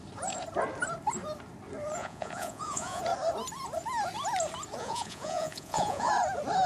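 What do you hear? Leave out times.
Four-week-old Fila Brasileiro puppies whimpering and yipping: many short, high squeals that rise and fall, overlapping one another.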